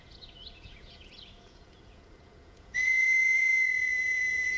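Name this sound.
steam whistle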